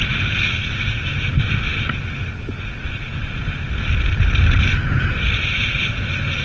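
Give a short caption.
Wind from paragliding flight buffeting the camera microphone as a low rumble, with a steady high whistle over it.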